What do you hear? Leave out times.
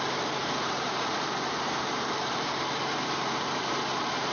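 Cabin noise of a light helicopter in cruise flight: a steady engine and rotor drone with a constant low hum.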